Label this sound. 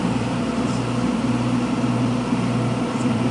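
boat engine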